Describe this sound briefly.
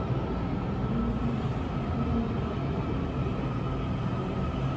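Washington Metro train pulling out of an underground station, with a steady high electric whine over rumbling wheel and rail noise.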